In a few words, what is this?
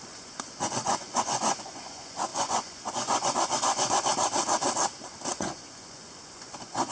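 hand saw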